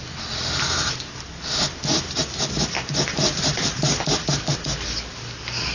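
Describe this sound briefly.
Pencil scratching on paper in a run of quick, short strokes, faint.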